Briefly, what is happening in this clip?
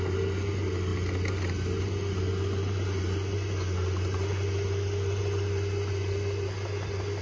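Heavy earthmoving machinery's diesel engine running steadily.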